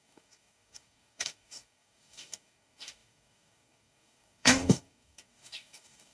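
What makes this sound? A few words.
recurve bow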